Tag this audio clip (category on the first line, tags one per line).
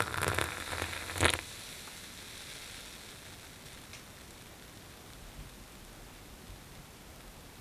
Sound effects > Human sounds and actions
beverage
drink
filling
glass
liquid
pouring
splash
water